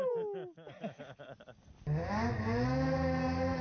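Snowmobile engine running at high revs under load as the sled sidehills through deep powder. It starts about two seconds in and holds a steady pitch that drifts slightly up and down.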